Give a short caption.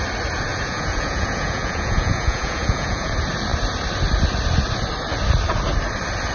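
Bee-shaped toy lawn sprinkler spraying a fine mist of water: a steady hiss.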